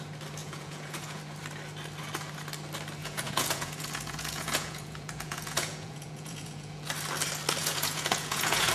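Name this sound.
aluminium foil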